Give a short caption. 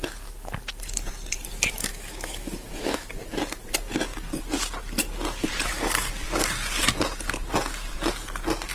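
Close-miked biting and chewing of soft, powdery shaved ice coated in matcha powder: a quick, unbroken run of small crisp crunches, with a steady low hum underneath.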